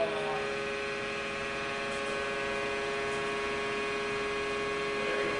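Hydraulic compression testing machine running with a steady hum made of several fixed tones.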